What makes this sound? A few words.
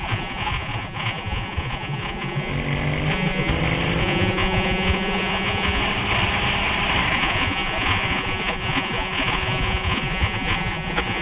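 motorcycle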